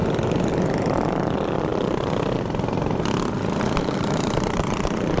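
Mini bike engines running under way as a pack rides along, mixed with wind rushing over the rider's helmet-mounted microphone.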